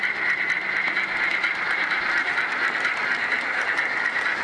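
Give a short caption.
Model train running noise: the wheels of model coaches and a locomotive rolling along the rails in a steady close-up rattle and rush.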